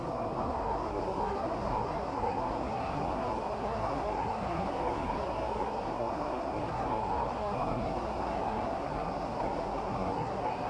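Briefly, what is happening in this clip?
Onboard audio of an S800 flying wing in flight: a steady rush of air over the airframe and microphone, with the electric motor and propeller holding a steady high hum.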